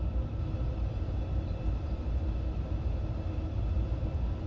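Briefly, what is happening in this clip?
Steady rumble and rush of running inside the cab of an NS Class 186 Traxx electric locomotive at high speed.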